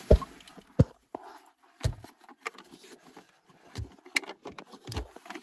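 Irregular knocks and thumps, with scraping between them, as a car's heater blower motor is tugged and wiggled to work it out of its housing under the dash. It is not coming free, probably hung up on a vent tube.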